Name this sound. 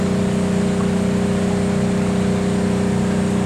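water pump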